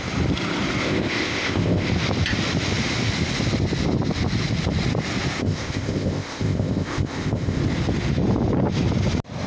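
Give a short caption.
Rough sea surf breaking and washing up a pebble beach, with wind buffeting the microphone.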